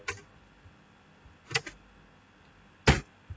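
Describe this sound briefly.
Sparse computer keyboard keystrokes: a handful of separate sharp clicks in small groups.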